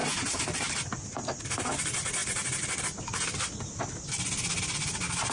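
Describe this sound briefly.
A small wire brush scrubbing a rusty perforated metal grille in a tub of soaking liquid: bristles scratching over the wet metal in repeated strokes, broken by short pauses.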